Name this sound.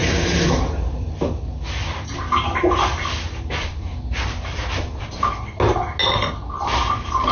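kitchen sink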